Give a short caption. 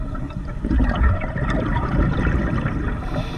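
Scuba diver breathing through a regulator underwater.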